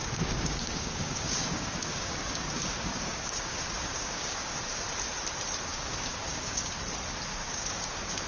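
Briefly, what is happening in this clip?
Steady rain with water spilling and splashing from overflowing gutters, with scattered drips.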